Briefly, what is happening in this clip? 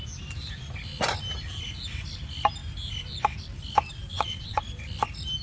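Cleaver chopping on a wooden cutting board.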